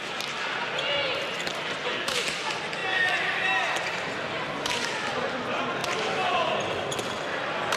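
Leather hand-pelota ball struck bare-handed and hitting the frontón's walls and floor during a rally: a series of sharp smacks a second or more apart, over crowd voices and shouts.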